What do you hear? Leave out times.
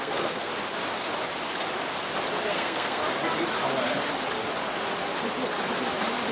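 Steady hiss of rain falling in the forest, with a faint murmur of voices underneath.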